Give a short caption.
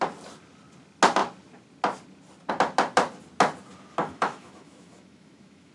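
Chalk tapping and scraping on a chalkboard as words are handwritten: short, sharp strokes at an uneven pace.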